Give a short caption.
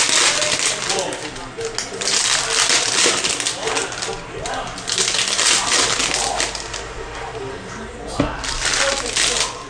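Plastic shrink wrap and foil trading-card pack wrappers crinkling and tearing as a Panini Prizm football blaster box is unwrapped and its packs ripped open. A few light clicks come first.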